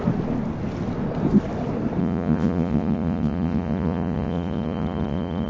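Sea-Doo Spark Evo personal watercraft running as it pulls away across the water, its engine and jet a steady rumble, with wind buffeting the microphone.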